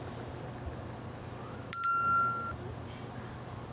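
Smartphone text-message notification ding: a single bright chime about two seconds in, ringing out and fading in under a second, announcing an incoming message.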